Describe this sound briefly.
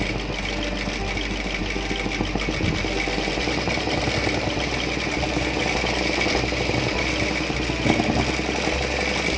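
Household sewing machine running steadily, its needle stitching an embroidery fill through fabric stretched in a hoop.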